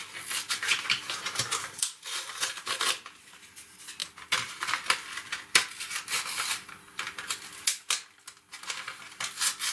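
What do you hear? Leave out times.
Hands handling small plastic model parts and a superglue bottle.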